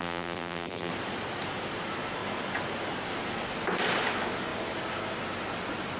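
Handling noise from a fibre comb sorter and its plates on a table: a few light clicks, then a short scraping clatter about three and a half seconds in, over a steady background hiss.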